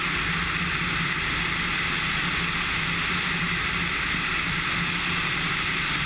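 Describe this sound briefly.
Cessna 150's four-cylinder Continental O-200 engine at full takeoff power under heavy wind rush on a microphone mounted outside under the wing.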